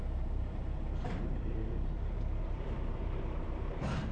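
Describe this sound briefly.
Semi-truck diesel engine running steadily as the tractor pulls out from under a dropped flatbed trailer.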